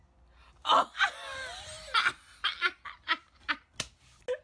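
People laughing hard in repeated bursts, starting about half a second in after a short quiet moment.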